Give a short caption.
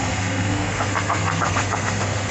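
Pencil scratching on paper as a drawing is shaded.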